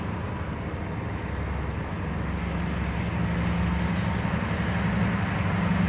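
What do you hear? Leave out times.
EMD SW1500 switcher locomotive's 12-cylinder diesel engine pulling a freight train, growing steadily louder as it approaches.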